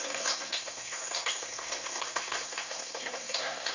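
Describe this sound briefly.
Kitchen mixer tap running a thin stream into a stainless steel sink: a steady splashing hiss with scattered small clicks and drips.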